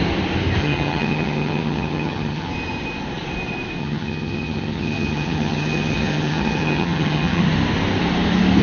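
Steady low rumble of vehicle noise, with a row of short, evenly spaced high beeps, about one every two-thirds of a second, from about a second in until near the end. There is a short knock right at the start.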